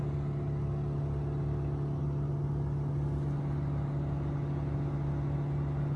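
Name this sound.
wood chipper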